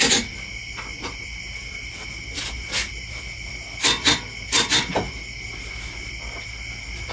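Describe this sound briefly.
Sharp clicks and knocks from hand tools working on a truck's front wheel hub, about ten of them, several in quick pairs. Crickets chirp steadily underneath.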